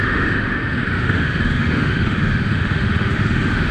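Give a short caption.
Dirt bike engine running steadily at low speed, heard close up from the rider's own bike while it rolls along a dirt track.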